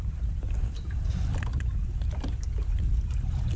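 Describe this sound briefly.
Wind buffeting the microphone on a fishing boat at sea, a steady low rumble, with scattered sharp clicks and knocks.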